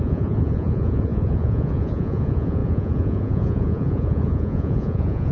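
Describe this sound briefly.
Steady rumble and rush of a Boeing 737-800's cabin in flight.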